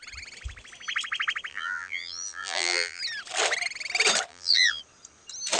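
Small songbirds calling: a fast, dry trill lasting about a second and a half, then quick swooping chirps and down-slurred notes, with a few short harsh calls in between.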